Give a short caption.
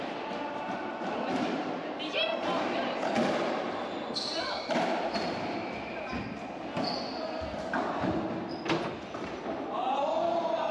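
Indistinct talking among players, echoing in an enclosed racquetball court. A few sharp knocks of a racquetball bouncing or being hit cut through it.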